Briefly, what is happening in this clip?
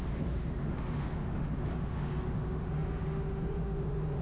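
Loud steady low rumble of road traffic and motion.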